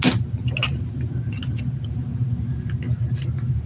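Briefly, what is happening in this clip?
Small loose pieces of model scenery material clicking and rattling on a plastic display turntable as they are picked up by hand: scattered sharp clicks.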